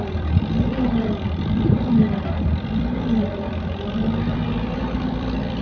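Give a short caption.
Caterpillar 312 excavator's diesel engine working under hydraulic load while digging, lifting and swinging a bucket of soil.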